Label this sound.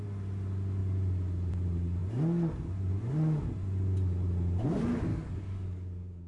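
car engine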